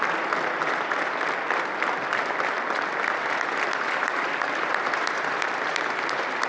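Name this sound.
applause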